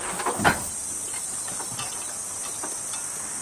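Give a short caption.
Insects droning steadily in a high, continuous chorus.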